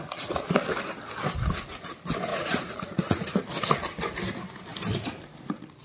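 Cardboard shipping box being handled and opened: irregular knocks, scrapes and rustles of cardboard, with honeycomb kraft-paper packing pulled out near the end.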